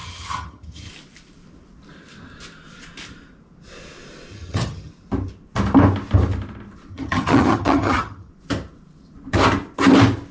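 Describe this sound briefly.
Hand trowel spreading and scraping cement render across a wall in separate rasping strokes.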